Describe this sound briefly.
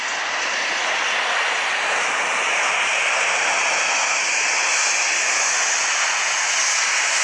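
Airbus A319 airliner's twin jet engines running, a steady roar with a high whine.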